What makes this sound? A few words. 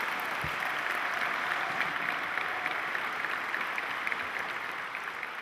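applause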